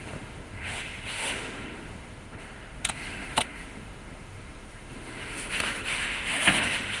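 Soft swishes and rustles of arms and sleeves brushing and pushing against each other in a Wing Tsun lat sao partner drill, with two sharp clicks about half a second apart near the middle.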